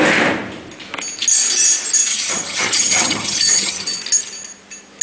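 Hütter freight elevator door being worked: a loud metal clank just after the start, then a series of metal scrapes and squeaks.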